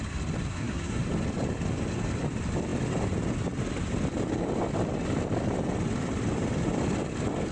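Motorcycle engine running steadily at riding speed, with a rough, uneven rumble of wind on the microphone.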